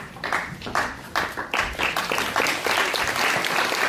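Audience applauding, with single claps close by standing out from the rest, a little sparser in the first second and then fuller.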